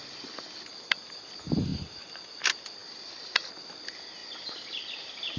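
Steady high-pitched drone of insects such as crickets in the forest at dusk. A few sharp clicks and two short low thumps stand out over it.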